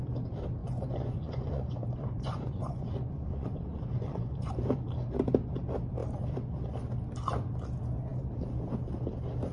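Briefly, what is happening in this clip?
Refrozen powdery snow ice being bitten and chewed right at a clip-on microphone: irregular crisp crunches throughout, with a few louder bites, over a steady low hum.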